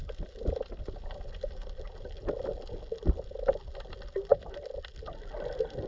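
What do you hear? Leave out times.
Water sloshing and gurgling around a camera held at and below the surface beside a small fishing boat, muffled as if underwater, with irregular knocks from the hull and the net being hauled.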